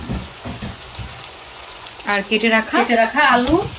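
Beef curry sizzling in a wok, with a few soft knocks in the first second and a half as potato chunks go into the pan. A person's voice is heard over it in the second half.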